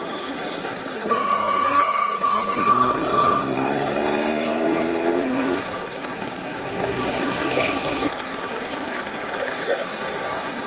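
Busy city street traffic, with motor vehicles running past. In the middle, a passing vehicle's engine rises and falls in pitch. About a second in, a steady high tone sounds for a couple of seconds and is the loudest part.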